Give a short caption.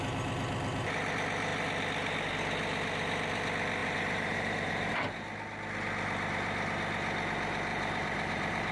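Caterpillar D8T dozer's C15 six-cylinder diesel running steadily while the hydraulic ripper is worked.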